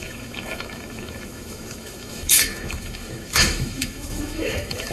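Aluminium soda can being opened at a counter: a short hiss about two and a half seconds in, then a sharp click a second later.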